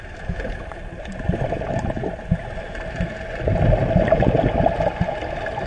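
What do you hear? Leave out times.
Underwater gurgling and bubbling of air exhaled from divers' breathing regulators, heard muffled through the camera's underwater housing, swelling and fading in surges.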